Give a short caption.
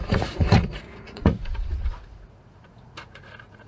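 Handling noise as a plastic-cased solar charge controller with a finned metal heat sink is picked up and turned over on a tabletop.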